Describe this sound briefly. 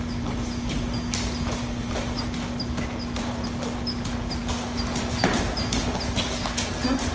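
A horse's hooves striking the sand footing of an indoor arena at a trot, a faint run of soft hoofbeats. A steady low hum runs underneath.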